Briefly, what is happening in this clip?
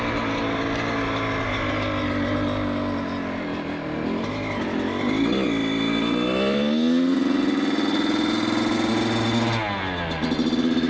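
Dirt bike engine running while riding, its pitch rising and falling with the throttle.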